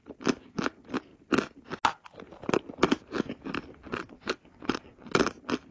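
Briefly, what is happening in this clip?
Close-miked eating: dense, rapid crunching and chewing, with many sharp crunches.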